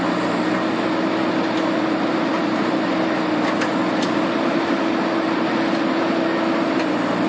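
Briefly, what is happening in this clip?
JCB backhoe loader's diesel engine running steadily while the backhoe arm digs and swings, a loud unbroken drone with a strong steady hum and a couple of faint clicks.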